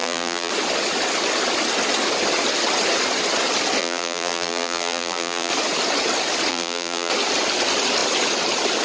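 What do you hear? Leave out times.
Shallow rocky stream rushing steadily over stones in small white-water cascades.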